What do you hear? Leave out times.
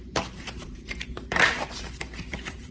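A deck of tarot cards being shuffled by hand.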